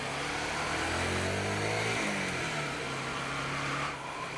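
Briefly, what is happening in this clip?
Motorcycle engine pulling away and accelerating.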